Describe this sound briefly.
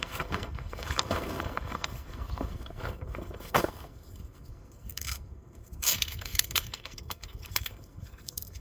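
Mission Mountain folding camp chair being unpacked and assembled: nylon carry bag rustling, and the chair's metal poles and hubs clicking and scraping as the frame is unfolded, in a run of short, irregular clicks and rustles.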